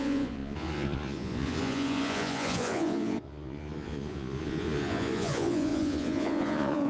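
Car engines at high revs passing at speed, the engine note dropping sharply as each car goes by. There are two passes, with an abrupt cut between them about three and a half seconds in.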